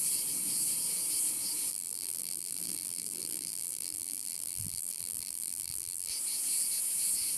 Barbat, Rab, Croatia, Pudarica - Sunny
Primorsko-Goranska županija, Hrvatska, 28 June